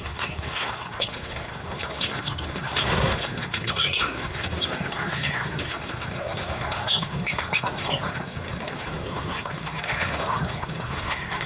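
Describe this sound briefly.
A flock of lovebirds chattering: many short, sharp, high-pitched chirps and squeaks at irregular intervals.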